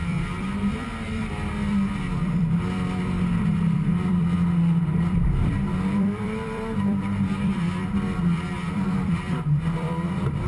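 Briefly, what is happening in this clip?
Race car engine heard from inside the stripped cockpit, revs repeatedly climbing and dropping through gear changes and corners.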